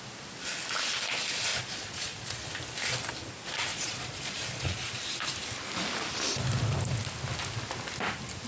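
Freshly lit kindling fire crackling in a wood stove's firebox, with irregular sharp snaps starting about half a second in as the flames catch.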